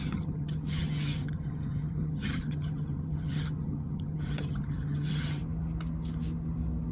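Hands pinching and working soft modelling clay, with irregular soft rustling and squishing about once a second and one small click a little past four seconds in, over a steady low hum.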